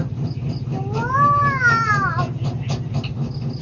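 A single long call, about a second and a half, rising and then falling in pitch, heard over a steady low hum and faint ticks of colored-pencil strokes.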